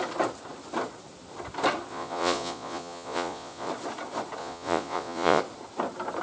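Dry bamboo leaves and brush rustling and crackling in irregular bursts about a second apart, as the thicket is pushed through.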